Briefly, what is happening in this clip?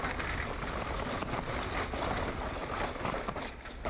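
Downhill mountain bike running fast over a dirt and rock trail: tyre noise and the rattle of the bike, with sharp knocks at intervals as it drops over rocks. Wind rushes across the bike-mounted camera's microphone.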